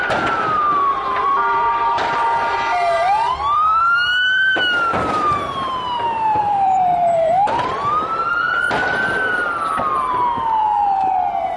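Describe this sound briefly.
Emergency vehicle siren wailing.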